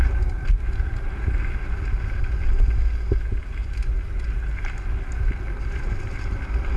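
Wind buffeting the microphone of a camera on a mountain bike riding fast down a dirt trail, over the low rumble of the tyres, with a few sharp knocks as the bike goes over bumps.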